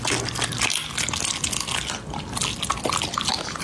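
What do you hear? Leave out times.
A dog chewing and crunching raw meat and bone, with rapid, irregular bites and crunches throughout.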